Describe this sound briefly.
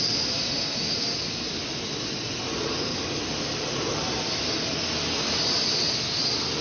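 Small RC quadcopter's motors and propellers whining steadily in flight, a high hissing buzz that swells and eases several times as the throttle changes.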